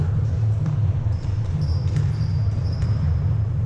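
Indoor youth ball game in a gym, most likely basketball: a ball bouncing on the floor in scattered knocks, with a few short high squeaks in the middle and a steady low hum of the hall underneath.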